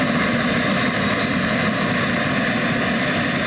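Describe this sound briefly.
Twin JetCat P80 model jet turbines of a large RC Bombardier CRJ 200 running on the ground with a loud, steady whine.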